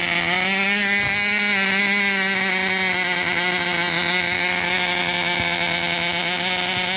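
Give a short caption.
Testors 8000 model glow engine running on its first start.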